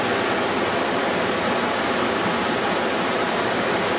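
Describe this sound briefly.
Loud, steady rush of water, like a waterfall or a river in spate, unchanging throughout. It cuts in and cuts off abruptly.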